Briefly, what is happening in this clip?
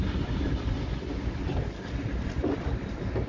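Vehicle on the move: a steady low road rumble with scattered clicks and rattles.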